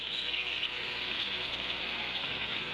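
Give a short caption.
Wild songbirds chirping and singing in the surrounding woods, a dense overlapping chorus of small high calls. A thin steady tone comes and goes.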